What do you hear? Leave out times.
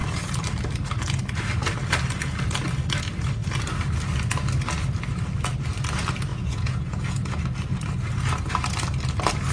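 Pre-creased sheet of brown origami paper crackling and crinkling as it is folded and pinched into shape by hand, in small irregular crackles, over a low steady hum.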